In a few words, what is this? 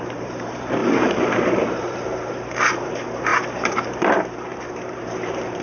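water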